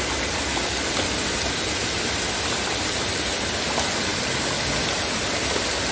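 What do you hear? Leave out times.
Steady rushing of a rocky rainforest stream, an even hiss of water with no letup.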